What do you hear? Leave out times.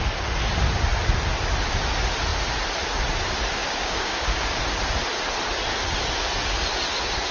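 Steady rushing of water, an even hiss.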